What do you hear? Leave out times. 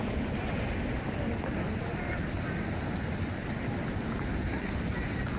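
Outdoor ambience: wind rumbling on the microphone over a steady hiss, with a few faint ticks.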